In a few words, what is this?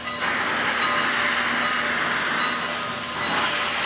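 steam locomotive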